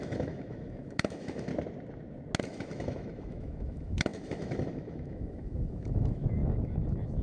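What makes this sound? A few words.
musket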